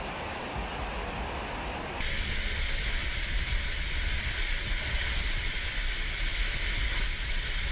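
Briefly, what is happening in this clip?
Aircraft in flight heard from inside an open bomb bay: a steady rush of air over a deep rumble.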